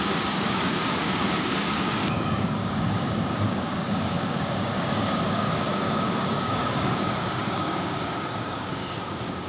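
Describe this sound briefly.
Self-propelled maize (corn) harvester running as it cuts standing maize: a loud, steady machine drone with a constant high whine.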